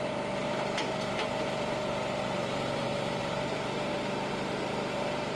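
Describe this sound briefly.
Small engine of a compact ride-on machine running steadily, driving an Allmand backhoe attachment's hydraulics.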